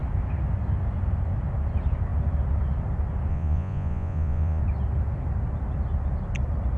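Outdoor ambience: a steady low rumble of wind on the microphone, with a few faint, scattered bird chirps and two short, sharp calls near the end.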